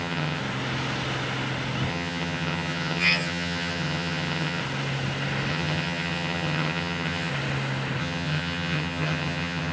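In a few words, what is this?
engine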